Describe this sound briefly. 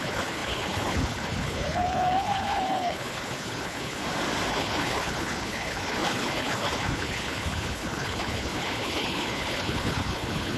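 Heavy rain pouring down steadily onto a flooded street.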